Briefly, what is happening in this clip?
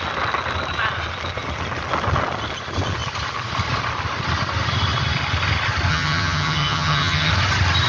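Motorcycle riding on a rain-wet road: a steady hiss of wind and tyre spray over the low hum of engines.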